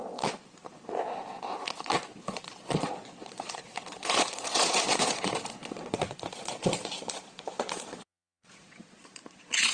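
A cardboard box of Napolitanke wafers being opened, with the plastic wrapper inside crinkling and tearing. There are sharp snaps about half a second and two seconds in, and a longer spell of rustling in the middle.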